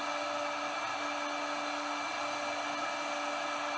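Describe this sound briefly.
CNC router spindle running with a steady high whine while its bit mills a wooden board.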